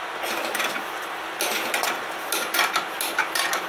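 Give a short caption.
Metal tools clinking and knocking as a steel bar is worked in a crankshaft straightener clamped on a lawnmower crankshaft: a run of light clicks.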